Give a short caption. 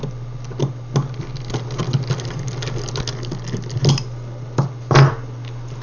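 Light clicks and taps of a small screwdriver and metal parts as the screws come out of an out-the-front knife's handle and the handle scale is lifted off and set down.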